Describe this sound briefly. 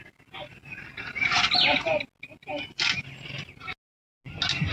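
Dry straw and cow dung being gathered by hand from the ground and dropped into a steel basin.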